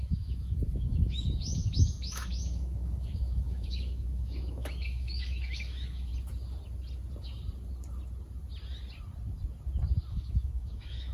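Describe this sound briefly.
Small birds chirping.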